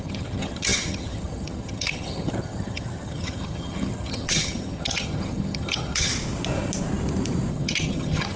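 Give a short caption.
Soft fabric rustling.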